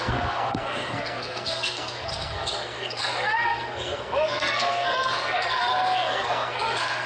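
Basketball game sound in a school gym: a ball bouncing on the hardwood floor, with a sharp knock about half a second in. Voices of players and spectators sound through the hall over a low steady hum.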